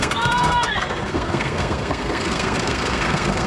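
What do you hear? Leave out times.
Wooden roller coaster train passing over the crest of the lift hill and rolling on: a steady rumble with rattling clatter of the cars on the wooden track. Riders' voices ride over it.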